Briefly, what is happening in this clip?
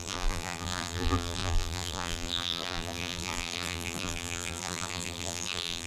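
Footsteps on a stony trail: irregular crunches and clicks.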